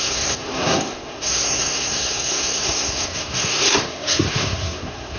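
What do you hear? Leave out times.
Hand-held pre-insulated duct panel cutter pushed along a curved line through a foil-faced insulated panel, its blade scraping with a steady hiss in two long strokes. A few sharp knocks follow.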